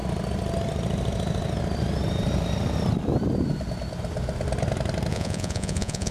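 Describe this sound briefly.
Engines of heavy touring motorcycles running at low speed, a steady low rumble.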